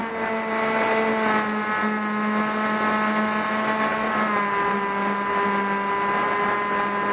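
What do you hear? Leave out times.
An RC plane's motor and propeller, heard from the onboard camera, run at a steady whine with a rush of wind over the microphone.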